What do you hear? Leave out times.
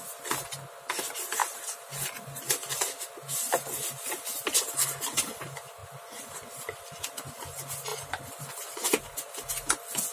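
Soft, irregular clicks, taps and rubbing from hands handling a small object at a desk, over a faint steady hum.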